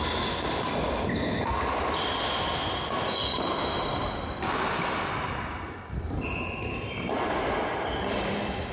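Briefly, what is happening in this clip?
Doubles badminton rally.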